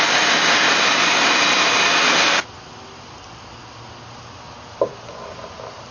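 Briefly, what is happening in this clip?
Random orbital sander running on a slow setting against cherry wood, a steady motor whine over the hiss of the pad.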